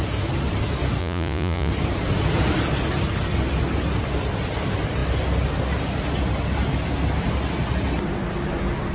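Torrential rain and running floodwater with wind buffeting the microphone: a steady, loud rush, heaviest in the low end. A faint low hum joins near the end.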